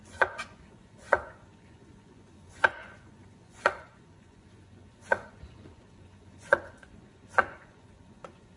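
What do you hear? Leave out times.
Chef's knife slicing strawberries on a wooden cutting board.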